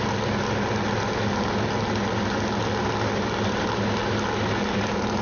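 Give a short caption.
Lifted pickup mud truck's engine running hard at high revs, a steady drone as the truck churns through deep mud.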